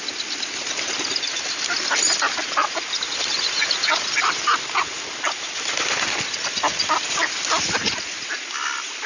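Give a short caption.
Mallard ducks quacking in repeated runs of short, rapid calls.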